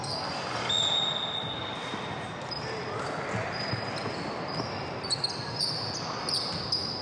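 Basketball game in a sports hall: a basketball bouncing on the court, short high squeaks of trainers on the floor, and players' voices, all echoing.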